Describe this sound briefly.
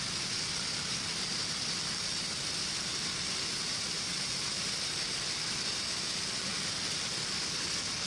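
Woodland Mills HM130 Max bandsaw sawmill's gas engine running wide open while the band blade cuts through a black walnut log, with a strong high hiss over the engine.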